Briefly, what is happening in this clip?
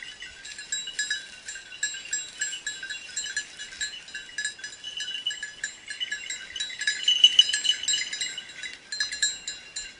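Small bells on hunting dogs' collars jingling and ringing continuously as the dogs move through the brush.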